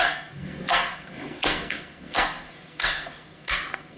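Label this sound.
slime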